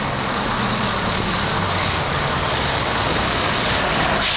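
City bus engine running as the bus pulls up, with a short burst of compressed-air hiss near the end.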